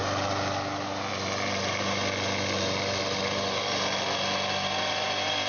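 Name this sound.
lawn mower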